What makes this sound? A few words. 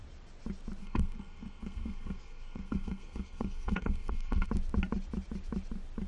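cloth scrubbing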